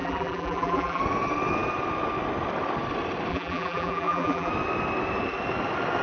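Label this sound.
electric skateboard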